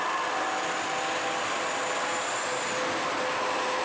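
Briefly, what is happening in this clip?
Heavy diesel buses and a tanker truck climbing a steep uphill grade past close by, engines running under load, with people talking in the background.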